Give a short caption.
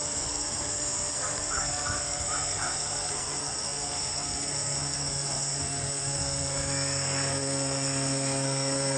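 Steady high chirring of crickets or similar insects by a river at dusk.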